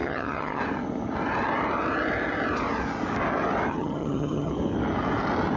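Steady roar of flame as wood pellets catch in a homemade pellet burner cup, lit with a handheld butane torch. The rushing sound slowly sweeps up and down in pitch and eases off near the end.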